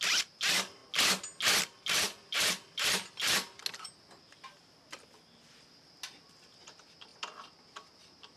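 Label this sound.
hand tool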